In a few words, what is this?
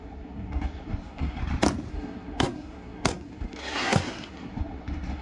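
fireworks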